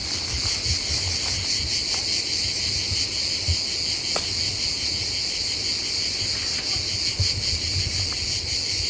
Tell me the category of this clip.
Soundscapes > Nature